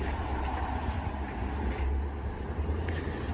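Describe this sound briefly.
Steady low rumble of street traffic noise, with faint, indistinct voices.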